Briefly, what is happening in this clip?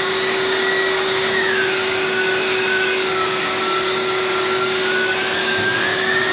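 Long-reach drywall sander with its vacuum dust extraction running against a gypsum skim-coated ceiling: a steady motor drone with a higher whine that drifts up and down.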